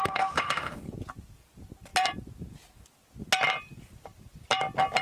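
Empty Grizzly Wintergreen dip tin clinking as it is handled, in short metallic clicks with a brief ringing tone. The clicks come in clusters about once every second or two.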